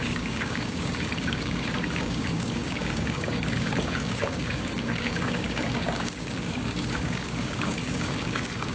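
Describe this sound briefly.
Whole snapper deep-frying in hot oil: a steady, dense sizzle full of small crackles and pops.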